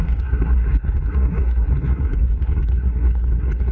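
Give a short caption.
Wind rushing over the microphone and tyre rumble on asphalt from a road bike descending fast, heavy and steady at the low end.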